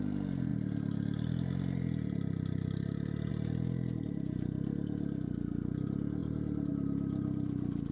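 Mazda Miata's four-cylinder engine running at low revs while the car reverses slowly up a driveway, the engine note rising and falling a little, over and over.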